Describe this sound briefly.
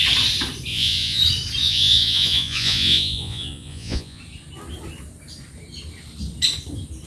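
Dry straw rustling and crackling as it is pulled from a haystack and gathered up by hand, with birds chirping behind it.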